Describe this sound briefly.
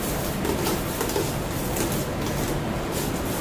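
Hands mixing in a stainless-steel pot, making irregular soft clicks and scrapes against the metal over a steady low hum.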